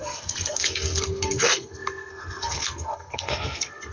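Sliced bell peppers and tomatoes sliding off a wooden cutting board into a cast-iron kazan of boiling lamb broth: soft splashes and plops in the bubbling liquid, with scattered clicks.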